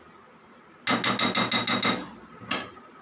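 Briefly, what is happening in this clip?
A metal spoon clinking a few times as it stirs chicken in a glass bowl.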